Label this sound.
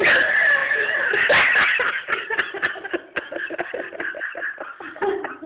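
laughter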